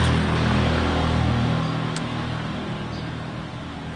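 A passing motor vehicle's low engine hum with road noise, fading away over the first two seconds as it drives off. A faint click comes a little after two seconds in.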